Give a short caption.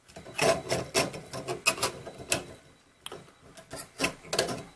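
3D-printed plastic laser-head mount with its finned cooler being slotted onto the CNC axis carriage by hand: a run of irregular plastic clicks, knocks and rubbing.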